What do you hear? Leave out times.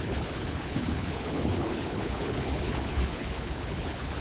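Steady heavy rain with low rolling thunder, the rumbles swelling and fading several times.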